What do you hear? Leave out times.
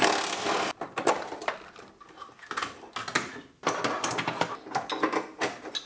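A car wiring harness being handled and fitted by hand: irregular rustling, clicking and knocking of wires, plastic connectors and clips against the car's body panels.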